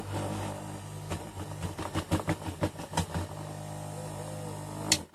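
Light taps and clicks as a flat board is pressed down onto a freshly poured plaster casting mould, over a faint steady low hum. The hum cuts off with a click near the end.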